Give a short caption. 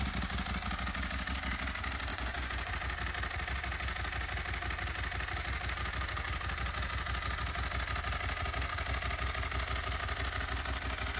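Ducati 1098S Tricolore's L-twin engine idling through a Termignoni exhaust.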